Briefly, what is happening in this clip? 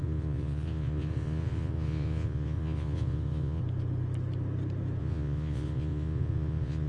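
A steady low mechanical hum that holds constant throughout, with scattered faint clicks over it.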